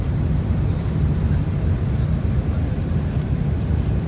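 Steady low rumble of an airliner cabin in flight, the engine and airflow noise heard from inside the plane during its descent.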